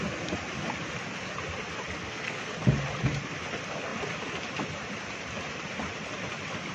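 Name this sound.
hiss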